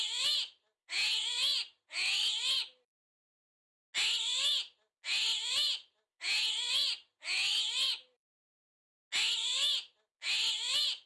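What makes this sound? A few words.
animal call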